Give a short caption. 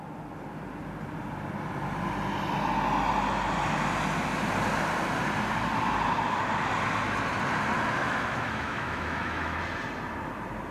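Jet noise from the four Progress D-18T turbofans of an Antonov An-124-100 freighter flying past on approach: a steady rushing rumble that swells and eases several times.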